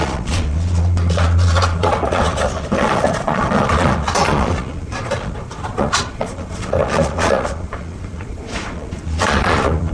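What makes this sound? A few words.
cordless drill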